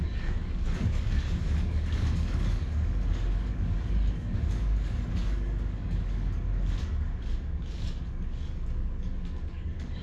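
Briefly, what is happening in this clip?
Double-decker bus heard from inside while it is moving: heavy engine and road rumble with rattles.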